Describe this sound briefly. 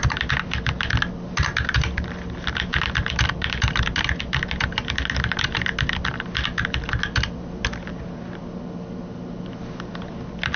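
Typing on an Anne Pro 2 60% mechanical keyboard fitted with Gateron Red linear switches, lubed with vaseline and lemon/orange juice, on a deskmat.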